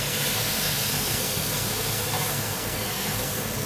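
Sirloin steaks and garlic sizzling in fat in a very hot frying pan as the steaks are lifted out with tongs: a steady hiss, with a low hum beneath it.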